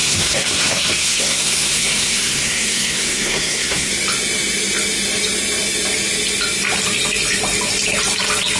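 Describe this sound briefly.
Kitchen faucet running into a glass electric kettle as it fills, a steady splashing stream of water.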